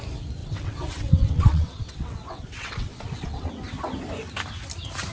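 Chickens clucking, with a brief low rumble about a second in.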